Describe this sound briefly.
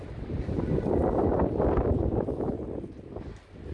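Wind buffeting the microphone in uneven gusts.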